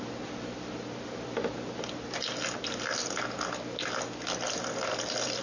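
Water poured slowly from a plastic container into a small, empty acrylic aquarium, faintly trickling and splashing onto the gravel and rocks. It starts about one and a half seconds in as a scatter of small irregular ticks and splashes.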